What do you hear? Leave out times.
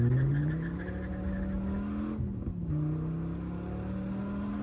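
A car accelerating hard from a stop.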